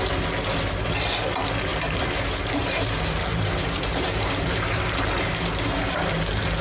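Thick gobi manchurian gravy sizzling and bubbling in a frying pan on the heat while a slotted spatula stirs it. There are a couple of sharper scrapes of the spatula against the pan, about one and a half seconds in and near the end.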